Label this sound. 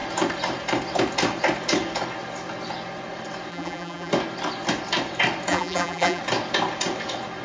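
batter beating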